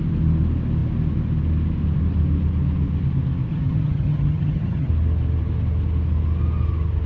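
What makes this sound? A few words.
FPV drone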